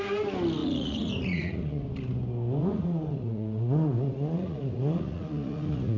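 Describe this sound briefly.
Stunt motorcycle's engine revving up and down repeatedly during a riding routine.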